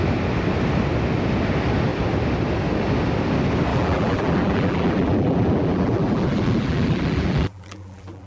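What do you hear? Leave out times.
A Ford pickup's diesel engine cruising at about 2,000 rpm, heard from inside the cab as a steady drone.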